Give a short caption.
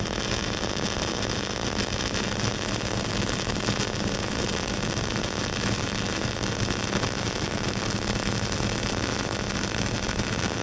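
Flux-cored wire-fed arc welding: the arc crackles steadily without a break, over a steady low hum.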